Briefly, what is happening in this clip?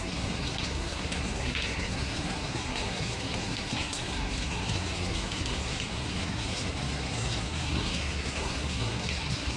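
Small fountain jets splashing into a pond: a steady patter of falling water.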